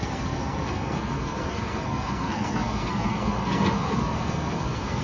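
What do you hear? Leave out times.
City street traffic noise: a steady wash of car engines and tyres.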